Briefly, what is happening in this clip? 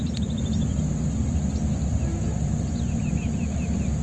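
Open-air ambience: a steady low rumble.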